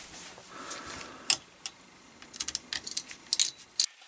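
A scatter of small, sharp clicks and taps from a screwdriver being brought to and seated on the screws of a laptop's copper CPU heatsink, with a single louder click about one and a half seconds in and a quick run of clicks near the end.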